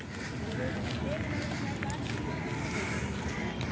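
Wind buffeting the microphone: a steady, loud low rumble with faint voices of people in the background.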